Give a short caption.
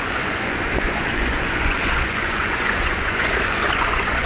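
Steady rush of a stream running over rocks, with a few faint clicks.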